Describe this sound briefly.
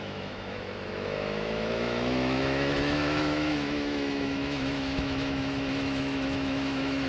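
Motorcycle engine under way.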